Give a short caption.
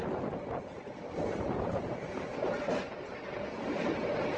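Série 500 electric commuter train running along the line, heard from beside the car's open side: a steady rumble of wheels on rail with a constant hum and occasional sharp clicks over the track.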